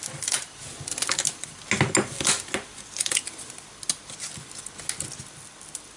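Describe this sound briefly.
Irregular small clicks, taps and scrapes of a thin plastic pick and a metal pick tool working along the edge of a tablet's display glass to pry the display module free.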